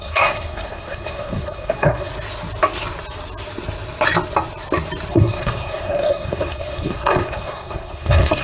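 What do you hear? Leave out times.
Wooden spoon stirring beef shanks, potatoes and tomato sauce in a stainless steel pot, with irregular knocks and scrapes of the spoon against the pot.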